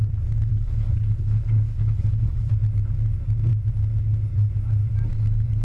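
Sportfishing boat's inboard engines running steadily, a loud low-pitched hum.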